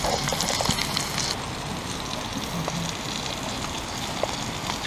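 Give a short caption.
Brook trout frying in butter in a small cast-iron skillet over campfire coals: a low sizzle with scattered crackles.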